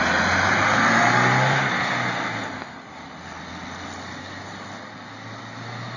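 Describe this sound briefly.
1994 Saturn SL1's 1.9-litre four-cylinder engine and exhaust pulling away under acceleration.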